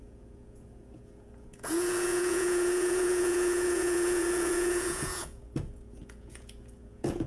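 Cordless drill with a small bit running at a steady speed for about three and a half seconds, starting about one and a half seconds in, as it drills a screw hole into a diecast metal toy car body, then winding down. A couple of sharp knocks follow near the end.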